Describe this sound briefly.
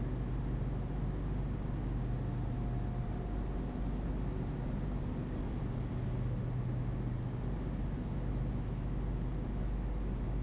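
Steady hum inside an SRT Red Line electric commuter train at a station platform, with a low drone and faint held tones from its electrical equipment, one of which comes and goes.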